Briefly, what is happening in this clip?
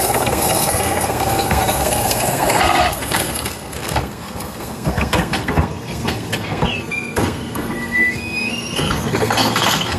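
McNeilus rear-loader garbage truck running while recycling carts are tipped and packed: steady engine drone with knocks and clanks of carts on the tipper, and rising hydraulic whines as the tippers lift.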